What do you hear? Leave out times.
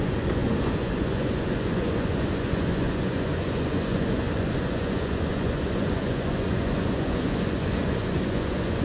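Whitewater rapids rushing over boulders close by: a steady, unbroken roar of river water.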